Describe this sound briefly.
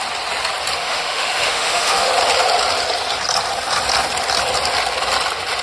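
Lego City trains, including the 60337 Express Passenger Train, running on plastic Lego track: the small electric motors whir and the wheels rattle and click over the track joints.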